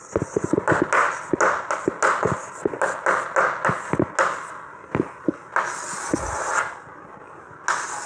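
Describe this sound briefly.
Chalk writing on a blackboard: quick taps and scratches of the chalk as letters are written.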